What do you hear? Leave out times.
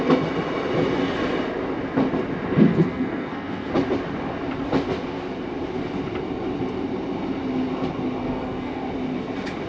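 Class 150 Sprinter diesel multiple unit under way: a steady diesel engine drone with the wheels clicking over rail joints.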